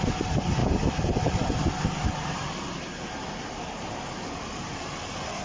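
Engine running at idle: irregular low knocks for about the first two seconds, then a steadier low rumble.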